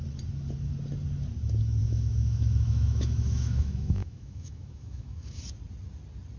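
Low steady mechanical rumble, louder for a couple of seconds, that cuts off suddenly about three and a half seconds in, with a few faint light clicks over it.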